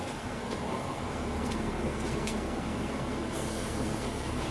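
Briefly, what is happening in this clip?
Cabin sound of a NABI transit bus with a Cummins ISL9 inline-six diesel, running as the bus slows and draws up to a stop, with a faint falling whine early on and a few short interior rattles.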